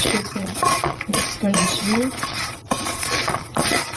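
A spatula stirring and scraping a dry mix of roasted fox nuts (makhana), peanuts and poha around a pan, with irregular scrapes and the clatter of the tossed pieces.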